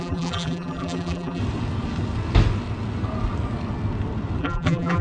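Sauce bubbling in a wok over a gas burner while a slotted wooden spatula stirs it, with a few knocks of the spatula against the pan, the sharpest a little past halfway, over a steady low hum.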